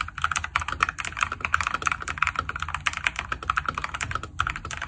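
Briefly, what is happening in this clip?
Fast two-handed typing on a stock CIDOO ABM084 mechanical keyboard with prelubed Flamingo switches, not tape-modded: a dense run of key clacks that sounds like marbles dropping on a desk.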